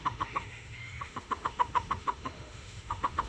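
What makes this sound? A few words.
chicken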